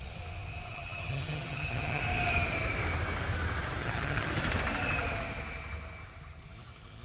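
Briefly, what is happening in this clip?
Eurobahn Stadler FLIRT electric multiple unit passing at speed: the rumble of wheels on rails builds, peaks and fades.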